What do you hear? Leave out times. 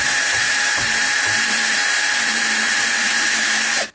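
Cordless drill running in three goes, spinning a brass carburettor float needle against its brass seat with valve grinding paste to lap the two together.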